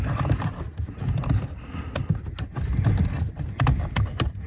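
Irregular plastic clicks, knocks and rustling as a remote-start jumper harness and its connectors are worked up into the car's under-dash wiring.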